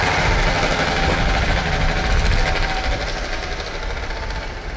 audresseles, zweitakter in enger gasse
typischer französischer zweitakter, rasant in enger gasse
fieldrecordings international: social ambiences/ listen to the people - in & outdoor nearfield recordings